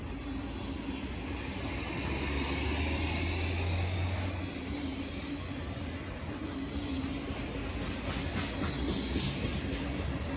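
Freight train of covered hopper cars rolling past: a steady rumble and rattle of steel wheels on rail. A low hum swells briefly about two and a half to four and a half seconds in, and a few sharp clicks come near the end.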